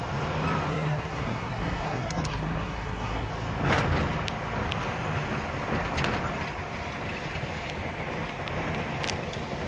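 Road and engine noise from inside a moving car: a steady low rumble with a few faint ticks, swelling briefly about four seconds in.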